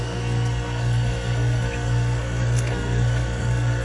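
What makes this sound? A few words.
quail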